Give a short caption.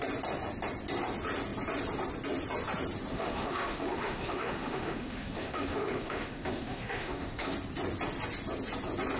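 Metal ladle scraping and clattering rapidly against a frying pan on a gas range, over a steady hiss of frying.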